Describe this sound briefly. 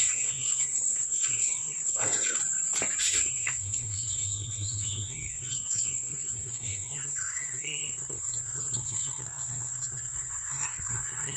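Insects droning steadily at one high pitch, with short bird chirps scattered through and a low steady hum underneath.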